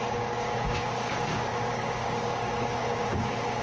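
A few light knocks and clatters from kitchen cupboards and containers being handled, the loudest a little after three seconds in, over a steady kitchen hum.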